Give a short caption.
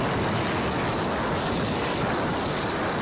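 A-10 Thunderbolt II jets' TF34 turbofan engines running: a steady rushing jet noise that turns brighter.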